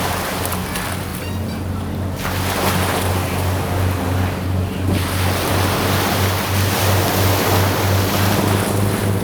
Sound tide, Yacht travel by river
Zoom H2n MS+XY
Tamsui District, New Taipei City, Taiwan